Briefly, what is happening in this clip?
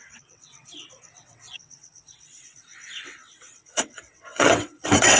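Metal clattering and scraping as an old, dirt-caked electric forge blower is hauled out from among scrap metal.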